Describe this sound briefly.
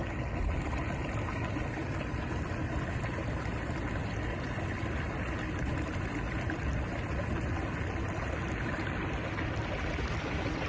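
Steady running water: runoff from a sheared-off fire hydrant flowing along a street gutter, over a low hum of road traffic.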